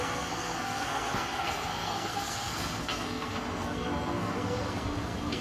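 Handheld electric heat gun running with a steady fan whir and hiss, with a couple of light clicks about two and a half and five seconds in.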